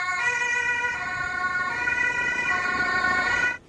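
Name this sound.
ambulance siren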